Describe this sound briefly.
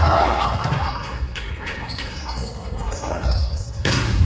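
Volleyball rally in a gym: the ball is struck several times, each a sudden sharp hit, with players shouting and calling between the hits, all echoing in the large hall.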